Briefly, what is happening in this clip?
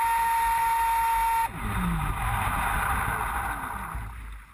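ProBoat Voracity RC boat's brushless electric motor whining at a steady high pitch at full throttle over the rush of water.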